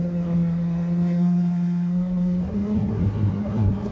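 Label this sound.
outboard motor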